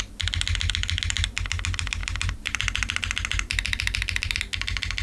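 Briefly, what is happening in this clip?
Rapid typing on a gummy-O-ring-mounted Mekanisk Klippe T mechanical keyboard with lubed NK Launch Cream linear switches, a full aluminium plate and GMK keycaps.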